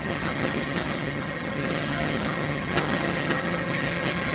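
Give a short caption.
Freight train passing, hauled by a 111Ed (Newag Dragon) electric locomotive with a string of open wagons.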